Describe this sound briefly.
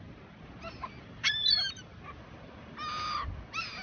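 A flock of gulls calling over and over with short, harsh cries, many of them falling in pitch.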